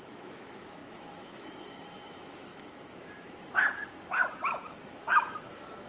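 A dog barking four times in quick succession, starting about three and a half seconds in, over a steady low rushing background.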